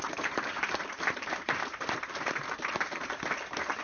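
Audience applauding: many hands clapping steadily and loudly after a reading.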